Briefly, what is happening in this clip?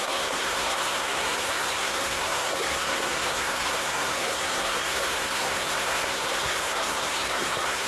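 Waterfall pouring onto rocks: a steady, even rush of falling water.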